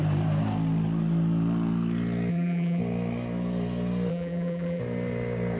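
Ford Fiesta R5 rally car's turbocharged four-cylinder engine running at low, steady revs as the car rolls slowly away.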